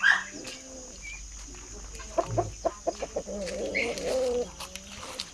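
Chickens clucking and calling: three loud, sharp calls in quick succession at the start, then a quick run of short clucks and a longer, wavering, throaty call.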